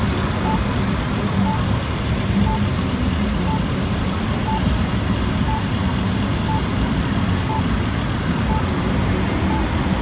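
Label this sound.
pedestrian signal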